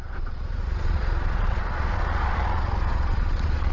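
Motorcycle engine running steadily at low speed with a low rumble, and a hiss that swells in the middle.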